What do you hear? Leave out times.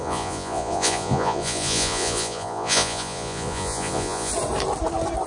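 Minh Du chickens clucking.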